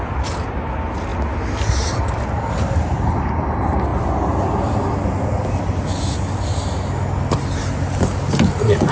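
Steady low outdoor rumble with faint hiss and a few scattered clicks. About eight seconds in come a few sharper clicks as a car door handle is tried and the door is found locked.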